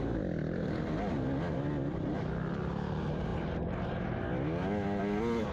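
Off-road dirt bike engine, heard from an on-board camera, with the revs rising and falling as the throttle opens and closes over a steady rumble of wind and track noise. Near the end the revs climb quickly, then cut off sharply as the throttle is rolled off or a gear is shifted.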